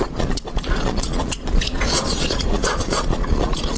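Close-miked eating of self-heating hotpot stirred with rice: wet chewing and mouth sounds with many small clicks and smacks.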